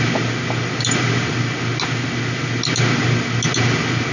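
Computer mouse clicking against near silence: single clicks about one and two seconds in, then two quick pairs of clicks near the end, over a faint steady low hum.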